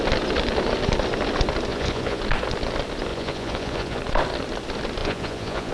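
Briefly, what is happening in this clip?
Wood crackling and popping as a pile of wooden shrine plaques burns.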